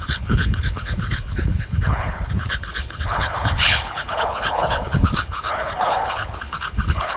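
Chow chow puppy panting with its mouth open, in a run of breaths about one a second, with scattered clicks and low thumps underneath.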